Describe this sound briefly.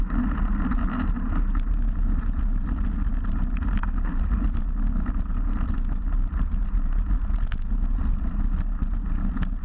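Steady wind buffeting the microphone of a handlebar-mounted camera on a road bike riding at speed, a loud low rumble, mixed with the hiss of tyres on tarmac and a few faint clicks.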